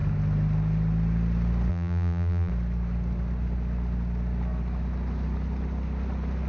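Toyota Land Cruiser engine running under load as the truck crawls through deep mud, a steady low engine drone.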